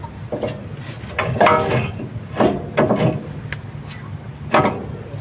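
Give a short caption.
Cast-iron front brake caliper being worked back onto its mounting over a new rotor: irregular metal clanks and knocks as it is shifted into place, a few ringing briefly.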